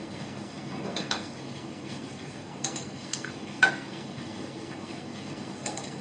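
Dishes and utensils clinking and knocking, about eight light separate strikes, the loudest about three and a half seconds in.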